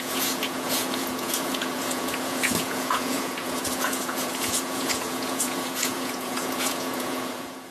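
Puppy play-biting an adult dog: rustling of fur and towels with small sharp clicks of teeth and paws, over a steady low hum. It grows quieter about seven and a half seconds in as the dogs settle.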